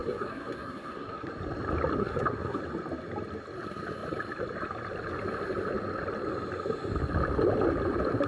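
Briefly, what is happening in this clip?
Scuba regulators heard underwater.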